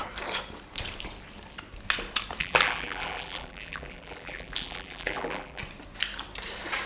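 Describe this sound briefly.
Two people eating curried meat and rice with their hands: chewing and mouth noises, with scattered irregular clicks and taps of fingers and food on the plates.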